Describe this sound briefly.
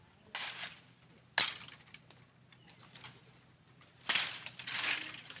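Machete chopping bamboo.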